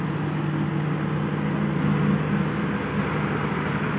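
Diesel generator set in a standing train's power van running steadily at constant speed, a low drone holding one pitch.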